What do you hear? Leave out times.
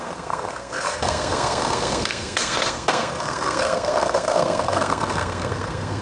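Skateboards rolling on pavement, with repeated sharp clacks of boards being popped and landed.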